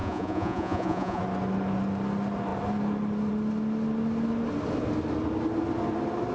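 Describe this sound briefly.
BMW Z3 2.8's 2.8-litre straight-six engine heard from inside the cabin, pulling hard on track. Its pitch climbs under acceleration and falls on lift-off.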